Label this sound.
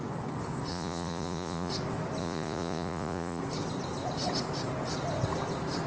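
animal chirp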